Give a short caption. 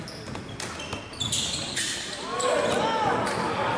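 Indoor basketball game: a ball bouncing repeatedly on a hardwood court, sneakers squeaking.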